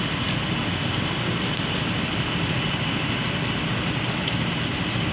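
Steady low rumble and hiss of outdoor background noise, with a faint click about one and a half seconds in.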